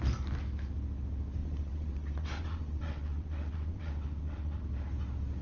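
Small dogs in a hallway: a short scuffle of paws at the start as one dog dashes across, then soft, even panting about two to three breaths a second, over a steady low hum.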